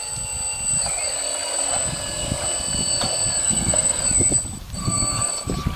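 High, thin whine of a radio-controlled model boat's electric drive, its pitch stepping as the throttle changes and dropping out briefly about four and a half seconds in. Gusts of wind buffet the microphone with a low rumble.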